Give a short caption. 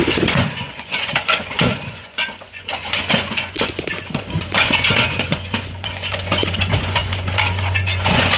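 Steel plate armor clanking and scraping as armored fighters grapple in a clinch: irregular metal clinks and knocks.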